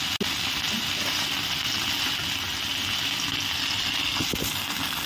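Masala-coated sardines shallow-frying in oil on a tawa, sizzling steadily with a few small pops as they fry crisp. There is one brief knock near the end.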